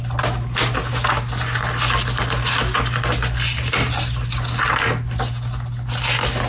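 Scattered soft rustles and light taps of paper as the pages of a cross-stitch pattern booklet are handled and turned, over a low steady hum.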